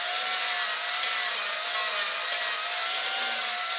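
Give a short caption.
Angle grinder with a carbide-tooth wood carving disc hollowing out a block of mango wood.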